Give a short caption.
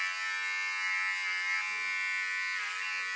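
Electric hair trimmer buzzing steadily as it is run over the scalp, shaving the head down to the skin.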